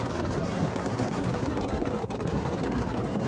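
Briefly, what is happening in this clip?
Steady rushing of wind and tyre noise inside a moving car, heard through a lowered side window.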